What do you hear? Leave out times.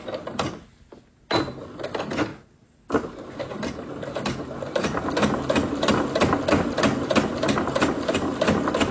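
Electric household sewing machine stitching through folded fabric: a fast, even run of needle-stroke clicks.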